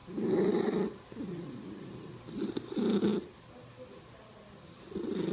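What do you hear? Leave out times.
Domestic cats.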